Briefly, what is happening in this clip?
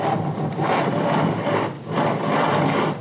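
Fishing line being drawn out by hand in several pulls, a gritty rattling whir with short pauses, as three feet of line are measured out to the next hook.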